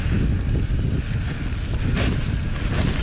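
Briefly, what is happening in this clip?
Wind buffeting the action camera's microphone while a mountain bike rolls over a dry dirt trail, with rumbling tyre noise and scattered clicks and knocks from stones and the bike.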